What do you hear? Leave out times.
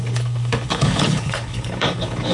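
Light clicks and clinks of a USB cable's metal plug and cord being handled and knocked against the desk and laptop, scattered irregularly, over a steady low hum.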